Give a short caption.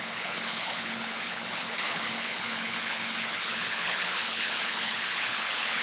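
Oxy-acetylene cutting torch hissing steadily as its flame heats and cuts through steel sheet, with a few sharp clicks and a steady low hum underneath.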